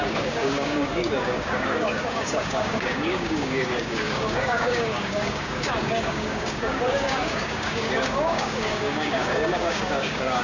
L'Aquila, Piazza d'Armi - 2017-05-22 01-Mercato pzza d'Armi
Area adibita a mercato giornaliero dopo il terremoto del 2009. In precedenza era un’area militare adibita ad esercitazioni per automezzi militari.
L'Aquila AQ, Italy, 22 May 2017